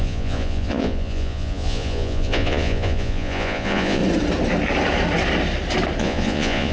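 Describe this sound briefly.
Fishing boat's engine running with a steady low drone.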